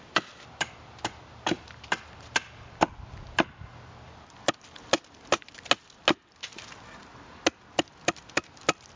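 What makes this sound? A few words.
axe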